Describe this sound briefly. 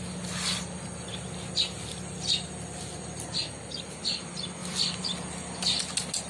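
Small birds chirping: scattered single high chirps.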